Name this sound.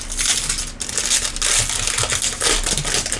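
foil wrapper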